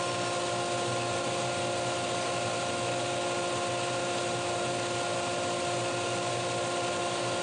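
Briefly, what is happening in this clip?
Table saw running steadily while small wooden strips are cut: a constant whine of several steady tones over a broad rush of noise.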